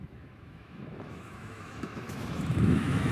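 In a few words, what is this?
wind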